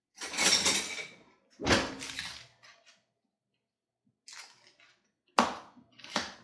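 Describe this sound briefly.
Kitchen handling sounds.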